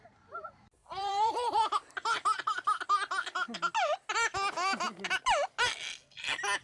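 Baby laughing in quick, repeated bursts of high-pitched giggles, starting about half a second in after a brief pause.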